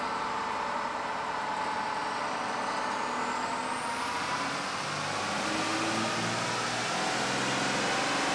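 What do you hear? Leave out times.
Compound-turbocharged Cummins diesel in a Dodge Ram Mega Cab making a chassis dyno pull.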